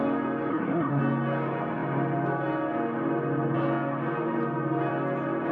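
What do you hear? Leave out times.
Full peal of several church bells ringing together, their tones overlapping in a continuous, unbroken peal.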